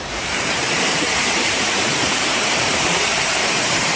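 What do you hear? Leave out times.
Steady rushing of water, an even hiss-like wash with no separate splashes, typical of seawater surging over flooded ground.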